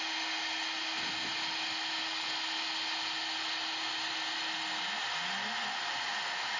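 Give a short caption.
CNC router spindle running steadily at high speed while its engraving bit mills traces into a copper-clad PCB. Lower motor tones rise, fall and hold as the machine's axes move the bit along the traces.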